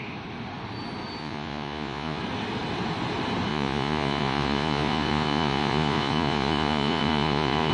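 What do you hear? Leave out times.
Electric express train hauled by a WAP-7 locomotive pulling out and gathering speed, with rolling wheel and coach noise.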